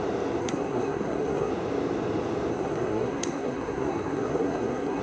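Steady low background noise with a few faint, sharp clicks spread through it.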